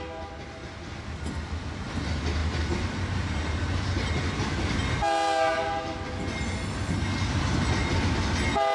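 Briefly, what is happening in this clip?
Freight locomotive's air horn sounding a chord of several notes in four blasts.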